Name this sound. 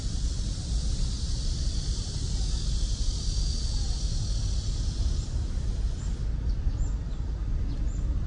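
cicada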